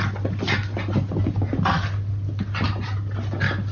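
A Maltese and a Yorkshire terrier play-fighting, giving short, breathy dog sounds about four times at irregular intervals, over a steady low hum.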